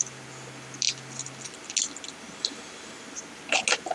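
Plastic LEGO bricks clicking and tapping as they are handled and pressed together: a few faint, sharp clicks roughly a second apart, with a quick cluster near the end.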